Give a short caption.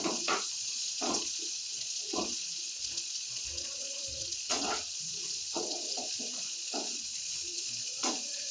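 Sliced onions, tomato and green chillies sizzling in hot mustard oil in a non-stick kadai, a steady hiss, while a wooden spatula stirs them, scraping and knocking against the pan at irregular moments.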